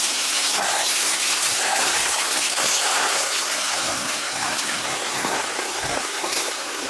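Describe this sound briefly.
Small mountain stream trickling and splashing over rocks, a steady watery hiss.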